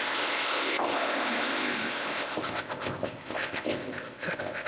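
Table router winding down after being switched off: its whirring hum falls in pitch and fades over the first two seconds, with a click about a second in. Then come a few light, scattered knocks and clicks.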